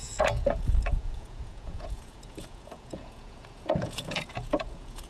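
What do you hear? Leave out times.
Scattered knocks and clicks of a just-caught largemouth bass being lifted and handled in a canoe.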